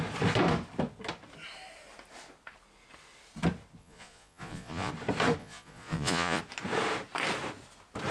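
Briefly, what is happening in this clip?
A large plywood drawer is being pushed and pulled repeatedly on metal full-extension drawer slides, with sliding strokes and knocks as it fails to run in smoothly. It is binding because the right-hand runner is not fully engaged.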